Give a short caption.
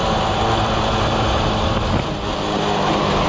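Motor scooter engine running at a steady cruise while being ridden, with strong wind rushing over the microphone.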